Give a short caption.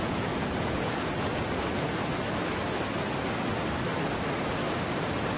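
Steady rain falling on a wet street.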